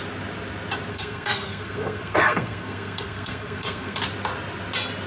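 Slotted metal spatula clanking and scraping against a stainless-steel wok while stir-frying vegetables, in about a dozen irregular strokes.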